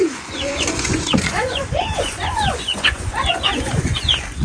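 Chickens clucking, many short calls overlapping one after another, with higher, quick chirps mixed in.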